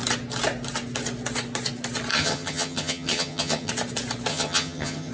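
A deck of tarot cards being shuffled by hand, the cards clicking and slapping against each other in quick, irregular taps.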